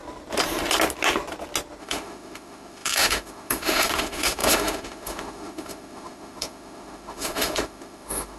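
Hands handling an opened plastic toy and multimeter test probes on a tabletop: three clusters of scraping, tapping and clicking as the plastic panel is lifted and turned and the probes are set back on the contacts. Two brief, high-pitched pips come near the end.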